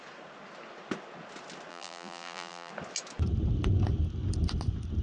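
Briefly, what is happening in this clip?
Wood fire burning in a woodstove.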